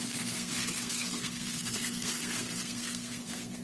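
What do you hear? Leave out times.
Scratchy, crackling hiss of a small-engine fuel-system part being cleaned.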